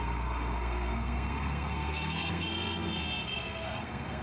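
Hino FM1J truck's diesel engine running with a deep, steady rumble as the truck pulls away, easing off a little past three seconds in. A brief high-pitched beeping tone sounds about two seconds in.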